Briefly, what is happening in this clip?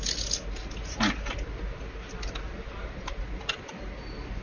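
Scattered light clicks, taps and rustles of hard plastic and circuit-board parts being handled as a laptop motherboard is set into its plastic palm-rest case, over a low steady hum.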